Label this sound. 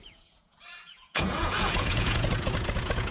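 tractor engine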